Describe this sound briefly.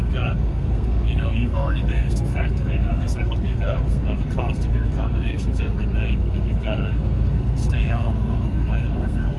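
A man talking inside a moving semi-truck's cab, over the steady low drone of the truck's engine and road noise at highway speed.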